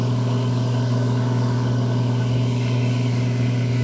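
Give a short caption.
Aircraft ground power unit's engine running steadily, a constant low hum with a few overtones above it and no change in speed.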